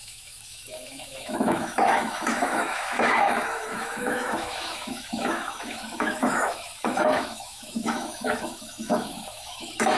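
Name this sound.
ladle stirring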